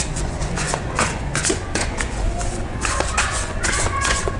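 A deck of tarot cards being shuffled by hand: the cards rub and click against each other in an irregular run of quick clicks.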